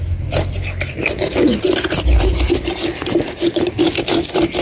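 Rapid crackling and snapping of a pig carcass's rib cage and backbone being broken and cut apart, bone and cartilage giving way under the hands and blade.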